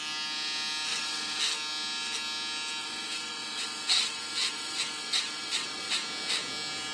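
Andis ProFoil Lithium foil shaver running with a steady buzz, pressed lightly to the nape and drawn downward in slow strokes, with brief louder rasps as the foil passes over the stubble, most of them between about four and six seconds in.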